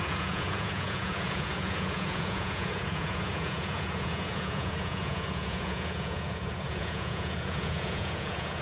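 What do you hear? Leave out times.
Kubota DC-95GM rice combine harvester running steadily under load while cutting and threshing ripe rice: an even diesel-engine drone mixed with the constant rushing clatter of the cutter and threshing drum.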